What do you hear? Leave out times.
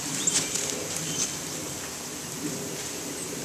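Birds calling in short, scattered chirps over a low, steady background noise, with a few sharp clicks.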